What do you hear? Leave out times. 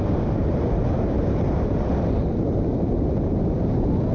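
Steady roar of wind buffeting the microphone of a camera riding on a moving motorcycle.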